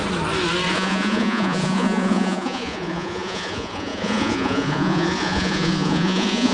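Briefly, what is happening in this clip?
Rally cars and a sports car driving past one after another on a demonstration track, their engines revving up and dropping back through gear changes, the pitch rising and falling repeatedly.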